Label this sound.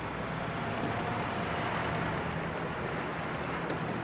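motor vehicle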